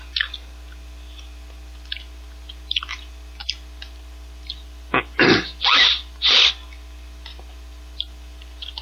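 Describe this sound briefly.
Person slurping and chewing instant cup ramen noodles close to the microphone.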